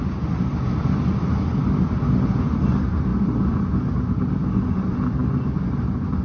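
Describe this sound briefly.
Interior running noise of a PATCO Speedline rapid-transit car at speed.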